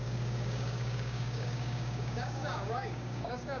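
Steady low hum of an idling tour bus. Water from a bucket splashes onto the ground for the first couple of seconds, and voices chatter from about halfway.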